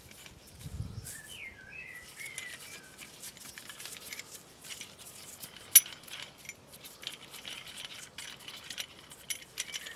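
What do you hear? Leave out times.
Steel parts of a brake caliper piston rewind tool clinking and knocking as they are handled and a plate is slid over the threaded winder.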